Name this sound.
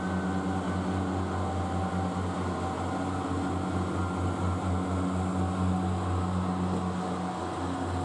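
diesel train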